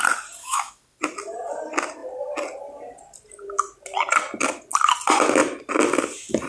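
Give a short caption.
Ice cube sticks bitten and chewed: a run of short, sharp crunches as the ice breaks between the teeth, coming in clusters with brief pauses.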